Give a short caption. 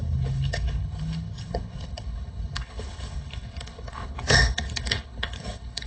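Paper being handled and torn by hand, with rustling and crinkling.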